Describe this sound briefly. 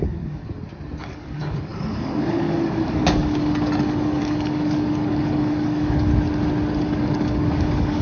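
Freightliner M2 garbage truck revving up to drive the NewWay Viper rear loader's hydraulic packer.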